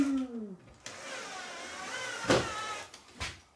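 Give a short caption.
Cordless drill-driver driving drywall screws in short runs. One run falls in pitch as the motor slows, and there are a few clicks and knocks of handling in between.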